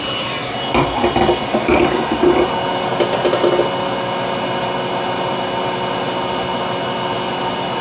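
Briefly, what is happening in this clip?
Hot-air rework station blowing steadily.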